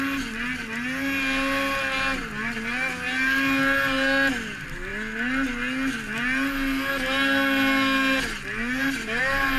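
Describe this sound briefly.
Ski-Doo 850 turbocharged two-stroke snowmobile engine working hard under load in deep, heavy snow.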